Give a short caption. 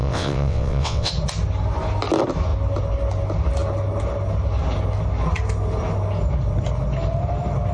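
A few sharp taps as a knife cracks an egg shell, over a steady low hum.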